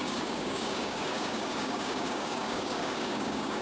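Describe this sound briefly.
Betel nut (sopari) cutting plant running: the cutting machine, bucket elevator and vibrating grading screen together make a steady, dense mechanical rattle.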